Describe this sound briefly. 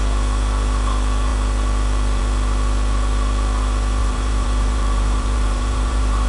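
Steady low electrical hum with a layer of hiss.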